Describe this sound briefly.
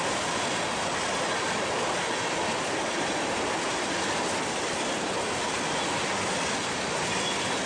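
Norfolk Southern freight train of covered hopper cars rolling past close by: a loud, steady noise of steel wheels running on the rails.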